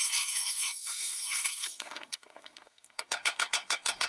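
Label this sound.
angle grinder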